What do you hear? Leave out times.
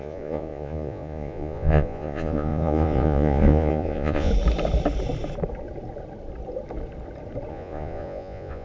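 Scuba divers breathing through regulators, heard underwater.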